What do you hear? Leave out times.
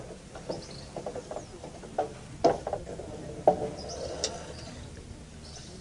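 Scattered wooden knocks and clatters of boards being laid across an open grave.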